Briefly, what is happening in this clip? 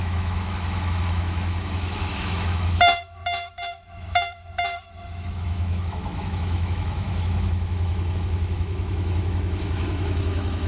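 A CRRC Ziyang CDD6A1 diesel locomotive hauling a freight train past.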